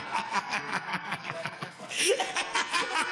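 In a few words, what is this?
laughter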